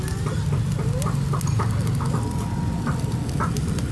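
Chickens clucking in short calls over a steady low hum, with scattered light clicks.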